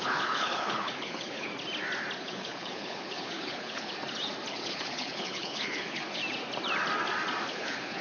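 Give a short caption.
Small birds chirping over a steady background of outdoor noise.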